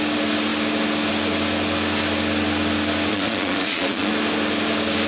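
Bossweld MIG 156 welder running idle just after being switched on, giving a steady fan hum with a low drone. A brief rustle about four seconds in as welding gloves are pulled on.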